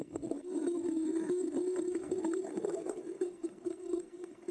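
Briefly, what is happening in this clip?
Muffled underwater noise picked up by a submerged camera: a steady low hum with scattered knocks and clicks.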